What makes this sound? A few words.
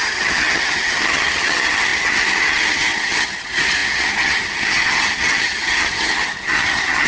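rake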